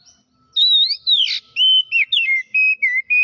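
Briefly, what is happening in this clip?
Oriental magpie-robin singing.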